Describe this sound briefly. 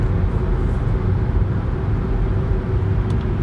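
Steady road and engine noise heard inside a moving car's cabin: a continuous low rumble with a faint steady hum.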